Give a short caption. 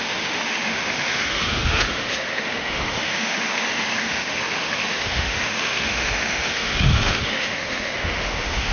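Steady splashing hiss of a pond's spraying aerator fountain, with irregular low rumbles.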